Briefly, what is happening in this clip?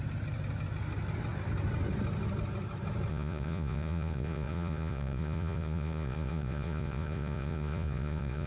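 Ford 6.4 L Power Stroke V8 turbodiesel running.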